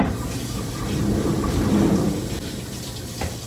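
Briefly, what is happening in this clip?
Kitchen faucet turned on and running into a stainless steel sink as hands are rinsed under the stream, with a light knock just after it starts.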